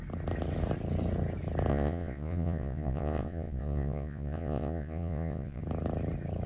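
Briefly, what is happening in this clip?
Maine Coon cat purring steadily up close.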